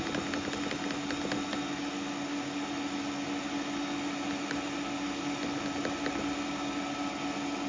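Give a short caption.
Electric stand mixer running at a steady speed, a constant motor hum.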